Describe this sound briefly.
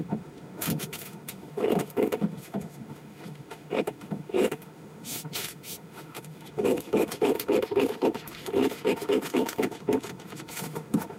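Scissors snipping through kimono fabric, in runs of quick cuts separated by pauses.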